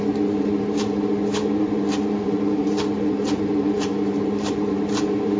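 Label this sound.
knife chopping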